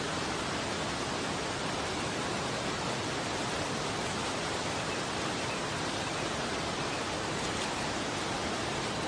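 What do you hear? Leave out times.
Steady rushing of a river.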